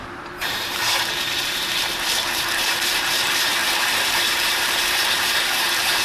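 Water from a garden hose rushing through a check valve and spraying onto concrete: a steady hiss that starts about half a second in, with a faint steady tone beneath it. The valve is being flushed to test whether it sticks, suspected to be jammed by trash.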